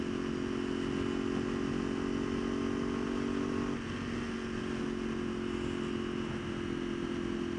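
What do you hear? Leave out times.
Ducati 848 EVO's L-twin engine running steadily at cruising speed, heard from the rider's seat, with a rough rushing noise underneath.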